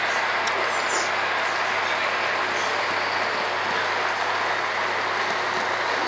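Paella broth with clams boiling hard in a large, wide pan: a steady bubbling hiss.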